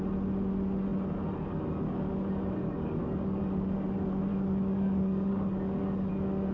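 Steady machine-shop noise: a constant low hum over a dense rushing rumble, unchanging throughout.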